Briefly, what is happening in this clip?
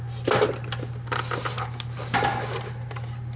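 Handling noise from an old plastic oscillating desk fan being moved and its cord freed: scattered knocks and rustles.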